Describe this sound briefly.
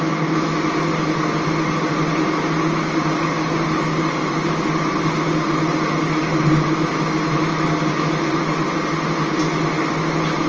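Steady machine hum, like a running fan or motor, over an even hiss.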